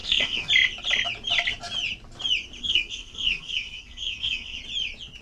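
Two-week-old Cornish Rock broiler chicks peeping: a continuous run of high, falling peeps, ragged and overlapping at first, then steady at about three a second. A few faint knocks early on.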